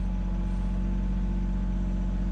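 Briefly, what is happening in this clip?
Mahindra 1626 compact tractor's three-cylinder diesel engine running steadily while its backhoe works, with a few sharp knocks scattered through.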